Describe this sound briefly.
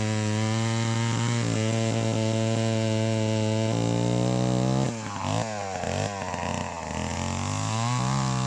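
Wizard two-stroke chainsaw running at speed and cutting through a log.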